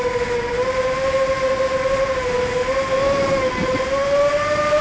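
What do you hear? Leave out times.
Four brushless motors of an Emax 250 racing quadcopter (Sunnysky 2204 2300kv) spinning 5040 props, heard from the onboard camera: a steady buzzing whine that wavers in pitch with the throttle.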